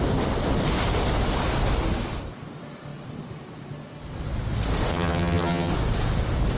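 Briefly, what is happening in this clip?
Small waves breaking and washing up a pebbly sand beach, with wind blowing across the microphone.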